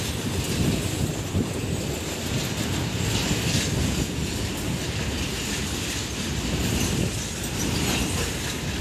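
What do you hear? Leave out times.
Freight train of flat wagons passing close by: a steady rumble and clatter of steel wheels on the rails, with some wheel squeal.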